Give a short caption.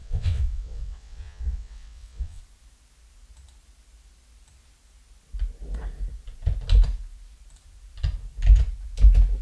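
Typing on a computer keyboard.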